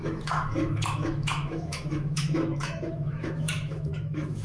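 Close-up wet chewing and lip-smacking of a mouthful of rice and oily mutton curry, with a sharp smack about every half second over a steady low hum.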